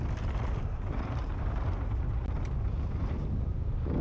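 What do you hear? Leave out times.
Wind buffeting the microphone of a POV camera on a mountain bike descending a downhill trail, over a steady rumble of tyres rolling on dirt, with a few knocks and rattles from the bike over bumps.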